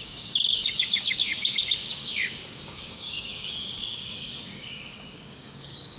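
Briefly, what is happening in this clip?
A bird singing.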